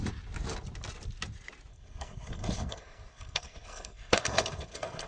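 Light clicks, rustles and knocks of a monitor's LCD panel, its thin metal frame and plastic sheets, being handled and pulled apart, with sharper clacks about three and a half seconds in and near the end.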